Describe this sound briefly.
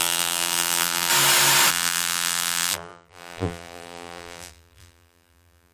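Table saw blade cutting into a spinning wooden blank as a drill turns it against the blade, a loud steady power-tool noise with a steady hum under it as the blank is cut round.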